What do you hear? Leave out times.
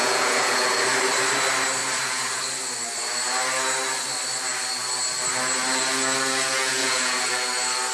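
XAircraft 450 Pro quadcopter's four electric motors and propellers whirring steadily, the pitch wavering as it hovers on its first flight.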